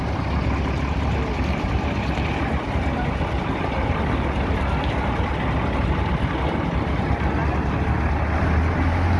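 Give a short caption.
Shaktiman (MAN 415) military truck's diesel engine running with a steady low rumble.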